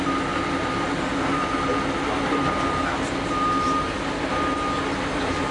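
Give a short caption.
Caterpillar 330D L excavator's diesel engine running steadily as the machine works.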